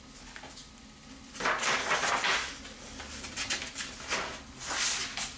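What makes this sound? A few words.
book pages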